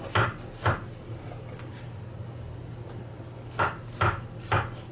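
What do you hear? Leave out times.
Knocks and thumps of a carpet-covered wooden cat tower being taken apart and its boards handled.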